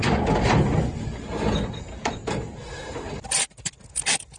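Ratchet wrench with a swivel socket working the intake/exhaust manifold bolts on a Dodge slant-six. A loud handling clatter runs over the first second or so, then quick ratchet clicks come about five a second near the end.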